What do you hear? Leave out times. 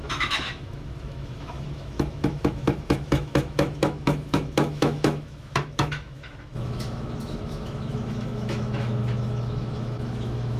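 Kitchen prep sounds over a steady machine hum.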